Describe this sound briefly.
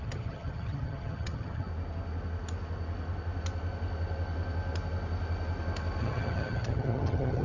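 A slow freight train of flatcars rolling past, the wheels clicking at even intervals over the rail joints.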